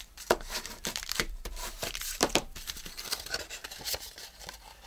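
Paper and card being handled: a bone folder rubbed along a fold to crease card stock, then the card rustling and tapping on the table, with several short sharp scrapes.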